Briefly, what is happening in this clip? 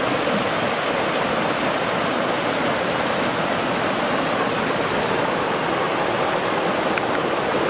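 A shallow, rocky stream rushing over small cascades: a steady, loud rush of water.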